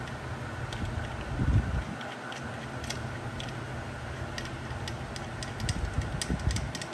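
Scattered light metallic clicks and taps of a socket being worked on a bolt at the supercharger-drive tensioner, coming faster near the end, with a couple of dull knocks, about one and a half seconds in and near the end, over a steady low hum.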